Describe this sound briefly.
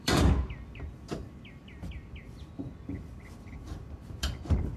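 Metal bracket bars being slid out of the top of an IBC tote's steel cage: a series of clanks and knocks.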